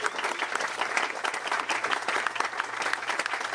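A crowd applauding, many hands clapping steadily without letting up.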